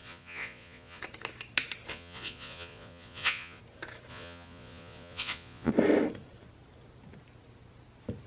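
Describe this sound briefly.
Ice cubes clinking in a glass mason jar of iced coffee, with scattered taps and knocks as a creamer carton is tipped and poured.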